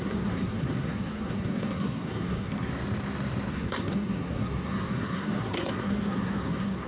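Curry simmering in a steel pot on a gas hob, with a faint bubbling over a steady low kitchen hum. Two sharp clicks come about three and a half and five and a half seconds in.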